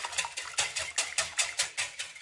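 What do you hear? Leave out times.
Wire balloon whisk beating milk and eggs in a glass bowl.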